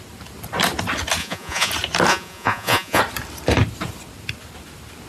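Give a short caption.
Small clicks and taps of a metal pick against a Nokia C2-01 phone's casing as the phone is handled.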